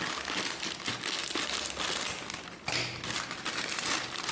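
Foil-lined plastic snack packet crinkling and crackling as it is cut open with scissors and pulled apart by hand, with one sharper, louder crackle about three seconds in.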